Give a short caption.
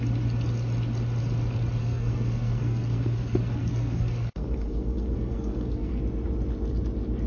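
A pot of tomato and onion broth bubbling at a simmer, over a steady low hum, with a couple of light knocks.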